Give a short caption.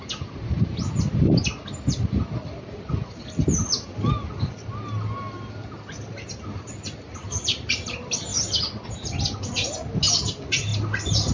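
Many short, high-pitched chirps, each falling quickly in pitch.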